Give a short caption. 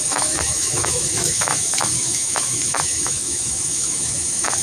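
Outdoor ambience: a steady high-pitched insect hum.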